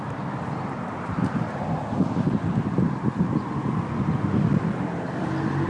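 City street traffic noise from cars on the road alongside, a steady wash with uneven low rumbling through the middle.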